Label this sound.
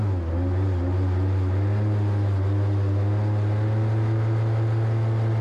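airboat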